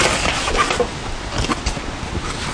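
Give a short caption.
A cardboard shipping box being opened and its packaging handled: a run of small clicks and rustles.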